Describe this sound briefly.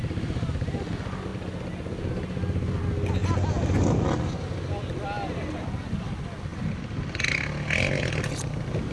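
ATV and truck engines running and revving in a mud pit.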